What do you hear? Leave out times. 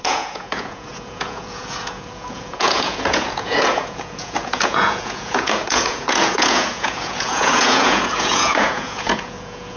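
Plastic parts of a Xiaomi Mi Robot Vacuum Mop 2S being handled and fitted, with the side brush going onto the robot.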